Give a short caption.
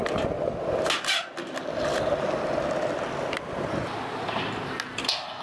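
Skateboard wheels rolling on asphalt, with repeated sharp clacks of the board's tail popping and the deck landing.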